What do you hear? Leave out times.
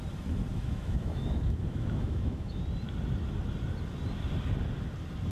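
Thunderstorm wind buffeting the microphone in a steady low rumble.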